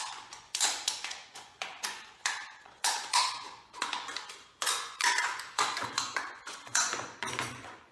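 Scissors cutting through a plastic bottle: a series of crisp, crunching snips, roughly one every half second, each ringing briefly in the hollow plastic.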